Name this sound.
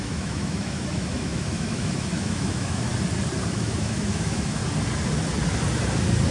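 ambient noise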